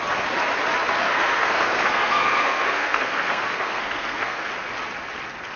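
Theatre audience applauding, swelling to a peak and then dying away.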